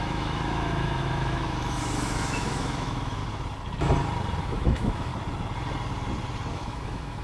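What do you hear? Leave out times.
Royal Enfield Himalayan motorcycle being ridden on the road, heard from the rider's seat: engine running with steady wind and road noise.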